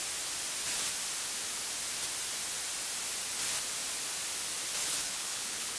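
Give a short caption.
Loud, steady hiss of static noise covering the sound track.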